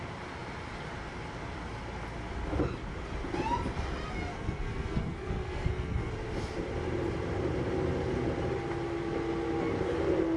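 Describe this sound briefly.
Interior sound of a Kintetsu 1021 series train with a Hitachi GTO VVVF inverter.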